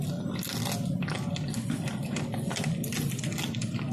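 A cat chewing on a mouse it has caught: faint, irregular clicks at uneven intervals over a low steady hum.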